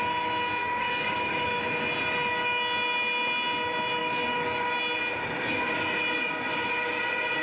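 Humsafar Express passenger coaches rolling past at speed close by: a loud, steady rumble of wheels on rail with a sustained high ringing tone over it.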